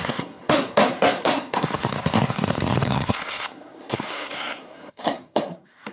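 Wire-feed (MIG) welder tack-welding steel: several short bursts of crackling arc, then one longer weld of about a second and a half, then a few brief sharp crackles later on.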